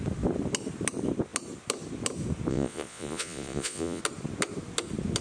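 A hammer knocking repeatedly against the cabin's wooden wall boards, about a dozen sharp, evenly paced blows at roughly two to three a second, starting about half a second in. Low rustling noise runs underneath.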